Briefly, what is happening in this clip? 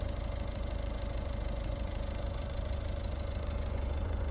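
Citroën C3 Picasso's 1.6 HDi four-cylinder turbodiesel idling steadily, running after a timing belt replacement.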